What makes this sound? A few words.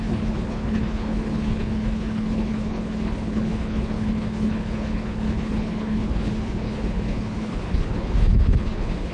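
ambient noise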